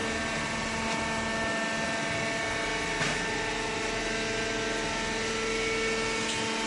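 Hydraulic baler's electric motor and hydraulic pump running with a steady, even hum made of several fixed pitches over a low rumble.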